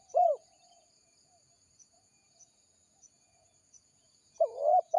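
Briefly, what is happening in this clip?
Spotted dove singing.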